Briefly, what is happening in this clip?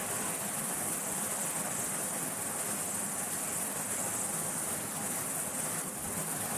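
Sikorsky S-61 helicopter running on the ground with its rotors turning, its twin turboshaft engines and rotors making a loud, steady rush with a strong high hiss and faint steady tones.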